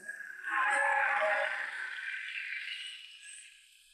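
Studio audience voices rising in a brief exclamation about half a second in, then fading away within two seconds.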